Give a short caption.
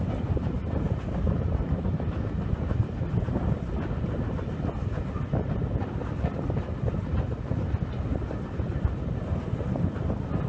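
Railway coaches running at speed through a tunnel behind GWR Small Prairie tank engine 5542, heard from on board: a steady rumble and clatter of wheels on the rails.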